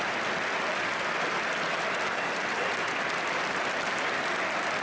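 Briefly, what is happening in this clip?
Large football-stadium crowd applauding steadily: a dense, even wash of clapping.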